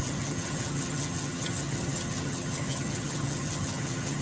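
Steady machine hum over a broad, even hiss, unchanging throughout.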